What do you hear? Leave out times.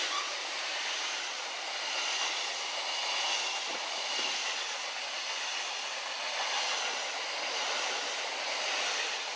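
Freight train wagons rolling past close by at speed: a steady rush and rattle of wheels on rail, with a thin high squeal running through it in places.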